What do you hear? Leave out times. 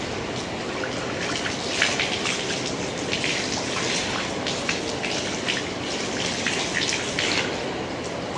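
Water running and splashing irregularly as someone washes during wudu, the ritual ablution.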